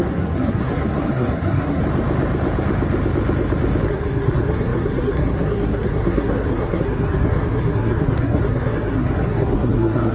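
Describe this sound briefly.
Beechcraft Baron's six-cylinder piston engine idling just after start-up, heard from inside the cabin: a loud, steady, fast-pulsing run.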